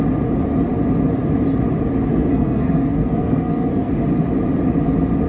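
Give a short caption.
Steady cabin noise of an airliner in flight, jet engines and rushing air heard from inside the cabin at a window seat: an even, unchanging rush with a faint steady hum in it.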